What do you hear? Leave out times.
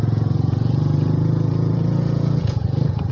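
Motorcycle engine running steadily while riding.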